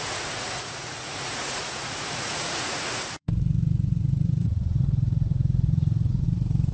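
Heavy rain pouring steadily; after a cut about three and a half seconds in, a vehicle's engine running steadily at a low, pulsing pitch, heard from on board as it drives along a wet road.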